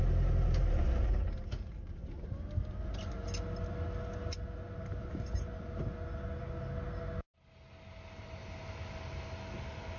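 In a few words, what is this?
car engine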